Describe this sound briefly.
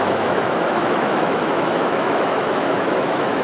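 Model train, an electric locomotive hauling a long rake of passenger coaches, rolling past close by: a steady rushing noise of wheels running on the rails.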